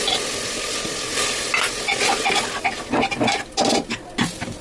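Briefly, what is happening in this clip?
Water running and sloshing in a steel pot at a kitchen sink, in two spells of hissing, with metal clanks and clinks from the steel pots.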